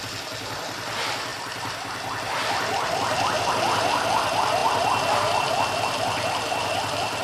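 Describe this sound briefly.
Small rebuilt four-stroke motorcycle engine idling quietly on a stand.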